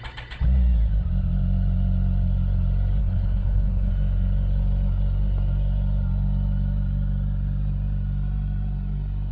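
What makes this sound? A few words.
motorcycle engine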